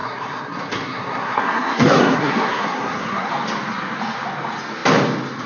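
A rumbling clatter about one and a half seconds in, then two sharp knocks or bangs near the end, about a second apart.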